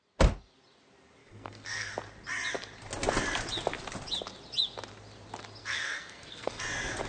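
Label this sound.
crow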